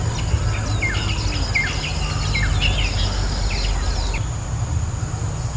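Outdoor nature ambience: a bird repeats a short falling chirp about once a second while an insect keeps up a steady high-pitched trill, both stopping about two-thirds of the way through, over a steady low rumble.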